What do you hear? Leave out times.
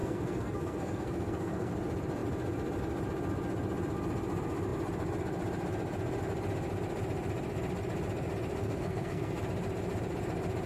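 A train's diesel engine idling, a steady loud hum.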